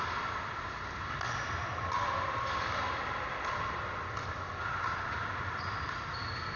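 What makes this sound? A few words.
pickleball paddle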